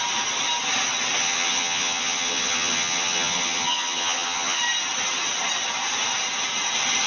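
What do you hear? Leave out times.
Large sawmill band saw ripping lengthwise through a mahogany log, a loud, steady hiss of cutting with no pauses.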